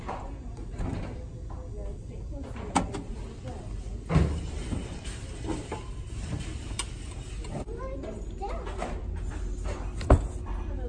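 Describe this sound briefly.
Indistinct background voices over a steady low hum, with a few sharp knocks and clicks as items on a shelf are handled.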